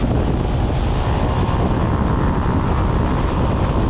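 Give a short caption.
Motorcycle engine running steadily at cruising speed, with wind buffeting the microphone.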